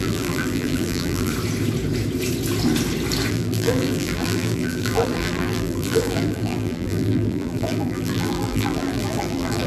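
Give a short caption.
Tap water running steadily into a sink as a cat is washed under it, with splashing and small knocks from handling the wet cat.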